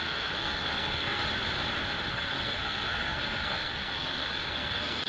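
Steady driving noise of a car on the road, with a thin constant high tone over it. A brief click about five seconds in.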